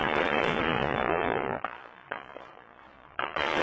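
Explosions: a loud rumbling blast noise that drops away about one and a half seconds in, a few sharp cracks, then a sudden second loud blast near the end.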